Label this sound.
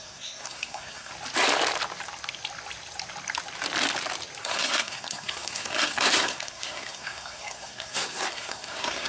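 water trickle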